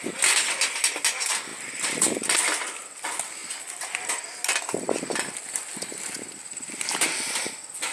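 Wire cage trap being set by hand: irregular metallic clicks, clinks and rattles of the wire mesh, door and trigger parts as they are worked.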